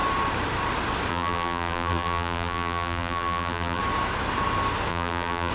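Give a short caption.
Heavy diesel truck engines idling steadily.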